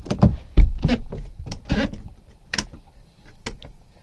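Overhead deck hatch on a sailboat being pulled shut from below and its latch handles turned closed: a series of clicks and knocks, with a heavy thump about a second in.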